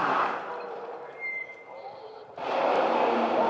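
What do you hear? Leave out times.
Hillclimb race car engines under hard acceleration, revving up and falling in pitch with each gear change as the cars pass.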